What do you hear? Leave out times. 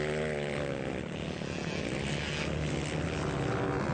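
Several motorcycle engines revving up and down over and over, their pitch rising and falling as the bikes accelerate and slide through turns on ice.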